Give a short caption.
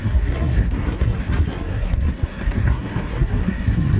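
Wind rushing over an action camera's microphone, with tyre roar and the knocking and rattling of a YT Tues CF Pro downhill mountain bike descending a rough dirt trail.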